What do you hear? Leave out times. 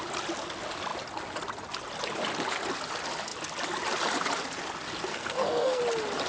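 Shallow lake water trickling and splashing over a rock ledge as a toddler kicks and pats at it, with many small splashes.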